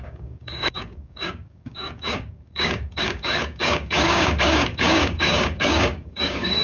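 DeWalt cordless drill driving a screw through a heavy-duty steel drawer slide into wood, its motor whining in many short trigger bursts. The bursts grow longer and louder from about three and a half seconds in, with a last longer run near the end before it stops.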